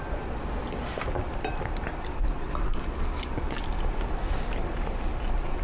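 A metal fork clinking and scraping in a ceramic bowl of pasta, with a short ring just after the start, then chewing of a mouthful of pasta close to a clip-on microphone.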